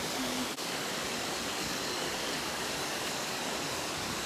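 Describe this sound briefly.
Steady rush of cascading mountain water, an even hiss with no rhythm.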